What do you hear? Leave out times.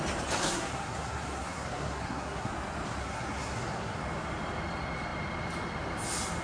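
A TTC CLRV streetcar rolling away over the loop's track switches.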